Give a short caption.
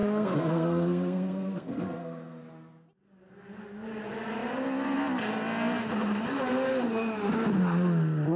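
Rally cars passing the spectator one after another, a Peugeot 208 R2 and a Renault Clio S1600 among them. Each engine is revved high, its pitch rising and falling with gear changes and lifting off for corners. There are four separate passes.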